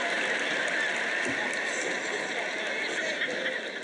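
Audience in a large hall laughing, the laughter slowly dying down.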